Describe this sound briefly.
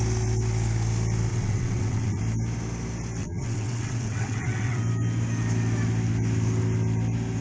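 Amphibious mini excavator's diesel engine running steadily as the machine digs, a low even hum whose loudness dips briefly a few times.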